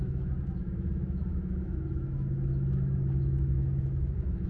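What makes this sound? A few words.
engine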